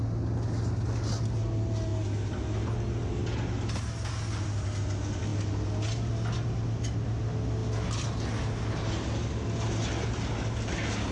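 A motor vehicle's engine running steadily with a low drone, with scattered rattles and knocks over it.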